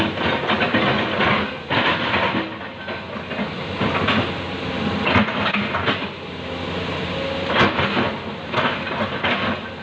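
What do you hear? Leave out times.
Komatsu PC200 hydraulic excavator's diesel engine running steadily under load.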